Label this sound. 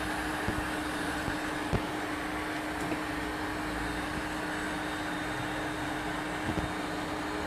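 hot air station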